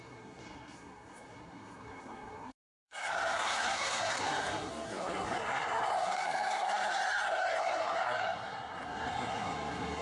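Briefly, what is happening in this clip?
A Ford Focus RS and a Ford Mustang drifting, with tyres squealing in long wavering screeches and engines revving hard.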